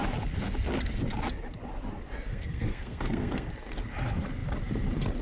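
Mountain bike riding down a wet, rocky forest trail: tyres rolling over dirt and rock with many quick knocks and rattles from the bike, and wind on the microphone.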